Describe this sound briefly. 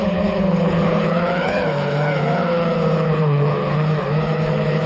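Brushless motors and propellers of a modified Eachine Wizard X220 FPV racing quadcopter whining in flight, several tones rising and falling together as the throttle changes.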